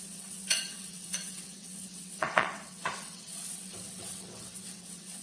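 Oat batter sizzling in melted butter in a frying pan, with a spoon clicking and scraping against the pan several times between about a half and three and a half seconds in as the batter is pressed and spread out. A steady low hum runs underneath.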